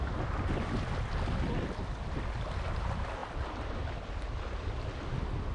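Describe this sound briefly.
Strong wind buffeting the microphone: a steady, heavy rush of noise, strongest in the low end.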